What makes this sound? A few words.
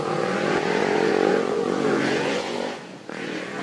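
engine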